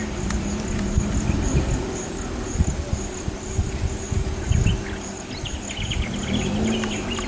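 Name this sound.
insect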